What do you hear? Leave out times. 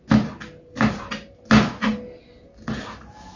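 Kitchen knife chopping green pepper on a plastic cutting board.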